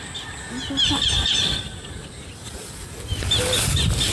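Birds chirping in short, quickly repeated high calls about a second in, then a near-silent pause before faint chirps return near the end.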